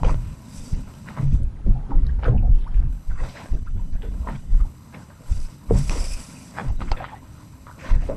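Small waves slapping and sloshing against the hull of a bass boat in irregular low thuds, with a brief brighter hiss, like a splash, about five and a half seconds in.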